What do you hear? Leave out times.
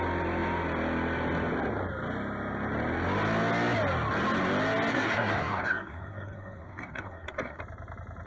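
Can-Am Outlander X mr 650 ATV's V-twin engine revving up and down again and again as it ploughs through deep snow, its pitch rising and falling in several waves.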